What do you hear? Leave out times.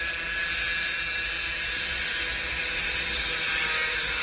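Two-stroke moped engine buzzing steadily at riding speed, its pitch wavering a little with the throttle, with wind rumble on the onboard microphone.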